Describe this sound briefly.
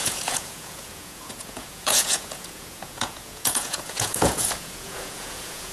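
Handling noises of unpacking: scattered clicks, knocks and rustles of a cardboard and plastic knife box as the knife is taken out, in irregular clusters with short quiet gaps.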